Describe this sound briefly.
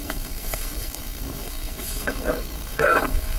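Pencil marking dots on cloth along a clear plastic ruler: faint handling rustle.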